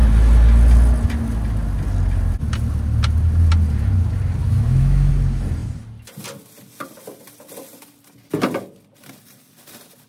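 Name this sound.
pickup truck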